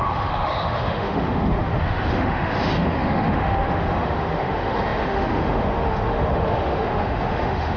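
Steady wind buffeting the microphone, with choppy water washing against shoreline rocks.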